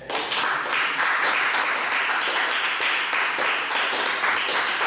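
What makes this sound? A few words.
crowd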